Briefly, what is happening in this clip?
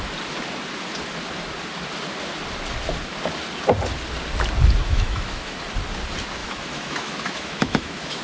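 Steady rush of river water and wind with gusty low rumbles, broken by a few short clicks and knocks in the wooden boat.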